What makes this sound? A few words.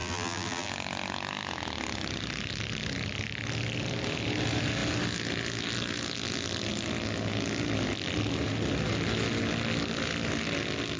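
car engine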